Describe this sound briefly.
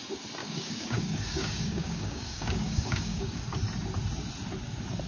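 Steam hissing steadily from the 15-inch-gauge Pacific steam locomotive Doctor Syn as it stands in the station.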